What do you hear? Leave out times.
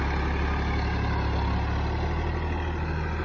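Massey Ferguson 7250 tractor's diesel engine running steadily under load as it pulls a mouldboard plough through the soil.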